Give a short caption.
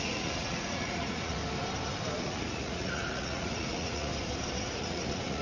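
Battery-powered ride-on toy jeep driving along, its small electric drive motors whining and its hard plastic wheels rolling on a tiled floor, a steady rumble.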